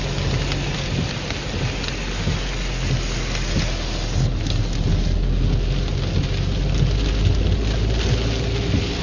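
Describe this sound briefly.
Heavy cloudburst rain hitting the roof and windscreen of a moving car, heard from inside the cabin over a steady low rumble of road and engine noise.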